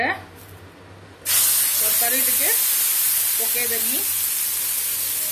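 Hot butter on a flat tawa bursting into a loud, steady sizzle about one and a half seconds in, as bhaji is dropped onto the pan to fry.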